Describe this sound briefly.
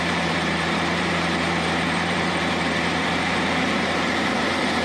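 A de Havilland Canada Twin Otter seaplane's two turboprop engines and propellers running steadily on the approach to landing, heard inside the cockpit. The drone holds several low hum tones that waver slightly over the engines' steady noise.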